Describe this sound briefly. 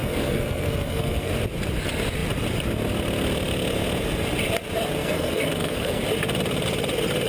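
Go-kart engine running hard, heard from on board the kart, its pitch rising and falling slowly with the throttle through the corners.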